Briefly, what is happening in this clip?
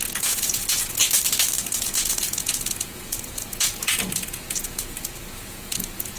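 Mochi cakes toasting in a dry pan on the stove.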